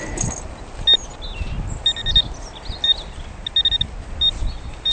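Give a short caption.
Metal detector beeping: short high-pitched beeps that come and go irregularly.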